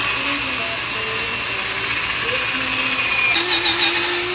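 Cordless drill spinning a wire wheel brush against a rusty steering knuckle, scrubbing off surface rust. The motor's pitch wavers as the brush is worked over the metal, then holds steady for the last second or so.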